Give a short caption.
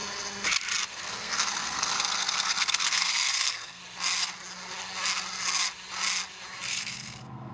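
Handheld power grinder running, grinding cracked JB Weld epoxy filler out of a two-stroke engine case.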